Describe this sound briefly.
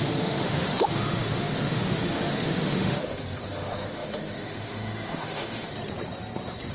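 Floodwater trickling and lapping.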